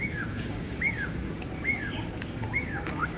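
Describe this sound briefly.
Short, high, falling chirps, several in quick succession, coming in three clusters over a steady low background noise.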